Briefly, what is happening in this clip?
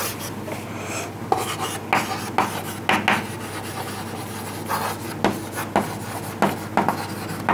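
Chalk writing on a chalkboard: a quiet, irregular string of sharp taps and short scratches as each letter is written.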